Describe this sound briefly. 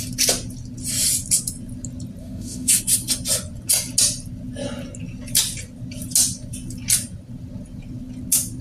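Close-up eating sounds: a metal spoon clicking and scraping in a plastic rice container, fingers picking apart a vinegar-stewed tuna head, and chewing.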